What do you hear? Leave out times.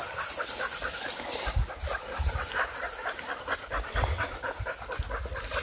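German Shorthaired Pointer panting quickly and evenly while holding a point, with scattered low, muffled thumps underneath.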